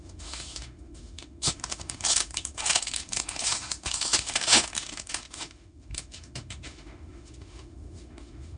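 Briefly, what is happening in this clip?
Trading-card packaging being torn open and handled: a cardboard hanger box and its foil card packs crinkling and ripping in nitrile-gloved hands.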